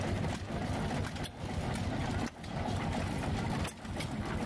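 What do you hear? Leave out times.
Antique stationary gas engines running with a steady mechanical chug and many sharp clicks and knocks. The nearest is a vertical Fairbanks-Morse Jack of All Trades hit-and-miss engine, which works a geared pump jack.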